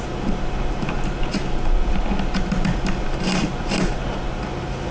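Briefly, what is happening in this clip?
Hand assembly of a plastic CNC dust boot: light clicks, taps and handling of small plastic parts and screws.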